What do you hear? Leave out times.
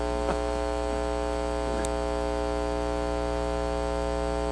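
Steady electrical mains hum with a buzzy stack of overtones.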